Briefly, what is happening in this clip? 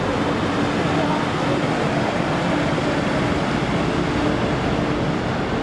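Engine of a road tourist train (a wheeled tractor pulling passenger carriages) running as it drives past.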